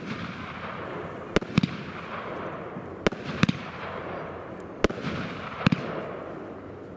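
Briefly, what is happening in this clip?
Röder Glitzer Blitzer, a 16-shot 30 mm consumer firework battery, firing.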